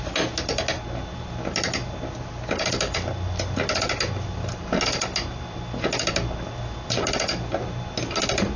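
Socket-wrench ratchet clicking as the mower's blade bolt is tightened: a quick string of clicks on each return swing of the handle, about once a second.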